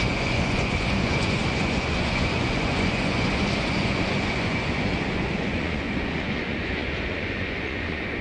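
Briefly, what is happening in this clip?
Tokaido Shinkansen bullet train passing at speed: a loud steady rush with a high whine, fading slowly.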